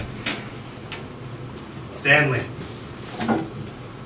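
A few light knocks on the stage floor, then a man's short groans of effort, about two seconds in and again near the end.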